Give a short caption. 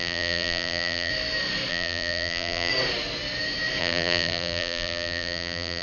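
Blade Nano CP micro collective-pitch RC helicopter in flight.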